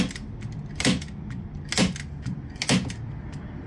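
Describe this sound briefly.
Hand-held manual staple gun firing staples through vinyl into a wooden subwoofer box.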